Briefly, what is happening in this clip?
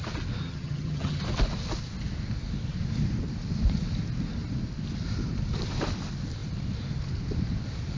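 Wind buffeting the microphone of a camera on a windsurf rig while sailing, a steady low rumble, with water washing past the board.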